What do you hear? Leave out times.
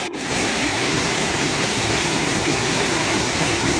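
Steady rushing of water from a rocky stream and waterfall.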